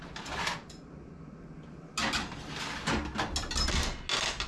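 A baking dish being put into an oven: clattering and scraping of the dish, oven rack and oven door, with a heavy clunk about four seconds in.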